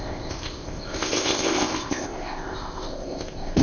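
Broth being poured from a small steel bowl onto rice in a steel plate, a soft splashing pour of about a second. Near the end, a single sharp knock as the steel bowl is set down on the table.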